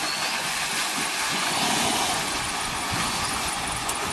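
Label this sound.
elephant splashing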